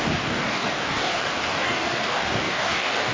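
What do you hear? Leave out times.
River water rushing in high, muddy flow over a dam spillway and through white-water cascades: a steady, loud rush.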